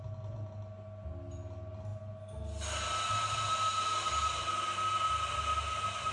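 Electric burr coffee grinder switched on about two and a half seconds in, then running steadily with a high whine as it grinds coffee beans.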